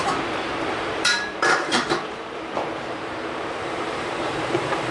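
Metal kitchenware clanking: two sharp, ringing clinks about one and a half seconds in, followed by a few lighter taps, over a steady background hiss.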